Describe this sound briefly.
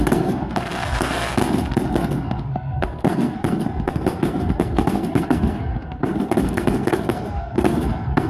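Fireworks display.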